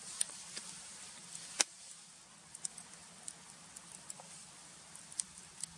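Wood fire crackling under a grill grate, with irregular sharp pops, the loudest a little under two seconds in.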